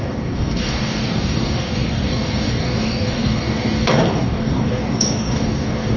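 Steady machine-shop hum, with a single knock about three and a half seconds in as the double-end coil reel's over-arms swing up.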